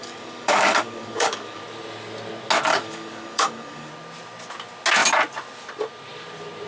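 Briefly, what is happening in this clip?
Metal C-clamps being unscrewed and taken off a glued guitar fingerboard: about a dozen irregular clicks, clinks and knocks of metal on metal and wood. The glue has set, so the clamps are being removed.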